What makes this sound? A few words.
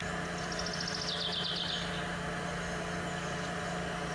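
machine hum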